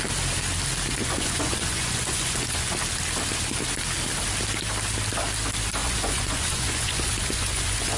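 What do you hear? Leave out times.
Steady rain.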